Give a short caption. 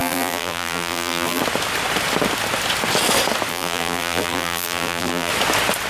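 Heavy rain falling steadily, drops pattering on a camping tarp overhead.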